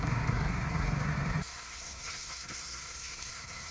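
Small gas engine of a wood splitter running steadily, then cutting off abruptly about one and a half seconds in. After it, a steady hiss with faint crackling.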